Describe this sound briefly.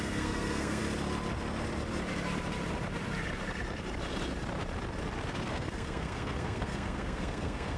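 Go-kart engine running hard through a lap, its pitch dropping into corners and climbing again as the kart accelerates, with wind noise on the kart's microphone.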